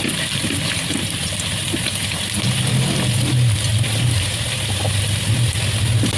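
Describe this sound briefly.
Tempe frying in hot oil in a pan: a steady sizzle with scattered small pops and crackles, the pieces starting to dry out and nearly ready to lift.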